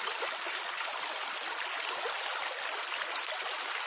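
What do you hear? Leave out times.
Steady rush of running water, like a flowing stream, even and unbroken throughout.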